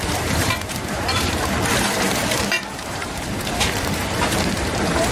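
Egg frying in a large wok of hot oil, a steady sizzle. A metal spatula and ladle stir it, with a few sharp clinks against the wok.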